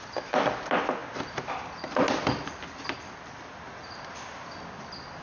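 A few light knocks and clicks, spread over the first three seconds, then faint background.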